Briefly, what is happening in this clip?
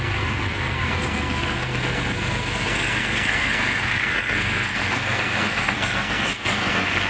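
Diesel-hauled express passenger train running through a station at speed.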